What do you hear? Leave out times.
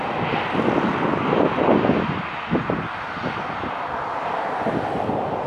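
Airbus A320's twin CFM56 turbofan engines running at takeoff power as the jet speeds down the runway on its takeoff roll: a steady jet noise.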